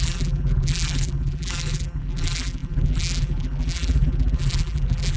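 Walking footsteps scuffing along a paved road, a hissy scrape at each step about one and a half times a second, over a steady low hum.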